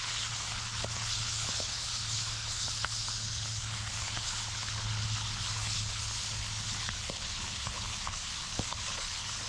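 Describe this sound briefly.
Pheasant pieces and sliced potatoes frying in a cast-iron skillet over a campfire: a steady sizzle with scattered small pops.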